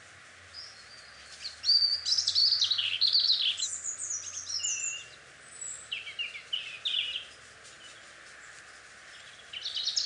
Soundscapes > Nature
Bird in a tree with slight wind in leaves, recorded on a Rode NTG-3 and edited to be used as an infinite loop.